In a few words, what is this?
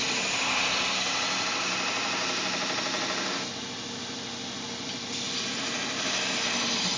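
file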